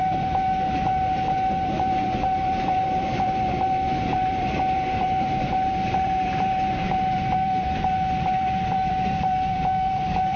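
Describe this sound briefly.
Railway level-crossing warning alarm sounding continuously, one steady high tone with quick repeated strikes, over the low rumble of an electric commuter train passing and motorcycle traffic.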